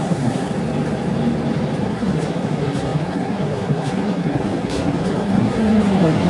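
Cabin sound of a Wright Solar-bodied Scania single-deck bus: the diesel engine drones steadily, then rises in pitch and loudness about two-thirds of the way in as the bus pulls away. A few short clicks and rattles come from the cabin.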